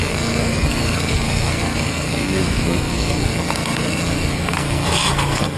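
Steady rush of river water running along the hull of a small wooden sailing boat working against a strong current, with a few light clicks near the end.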